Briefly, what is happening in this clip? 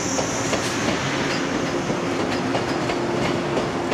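Yellow JR West 115-series electric multiple unit running past, its wheels clicking in quick rhythmic groups over the rail joints above a steady motor and running hum.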